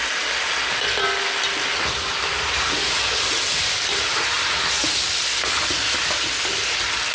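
Sliced potatoes sizzling in hot oil in a pot, a steady frying hiss. Now and then a spatula clicks and scrapes against the pot, with the sharpest knock about seven seconds in as the potatoes are stirred.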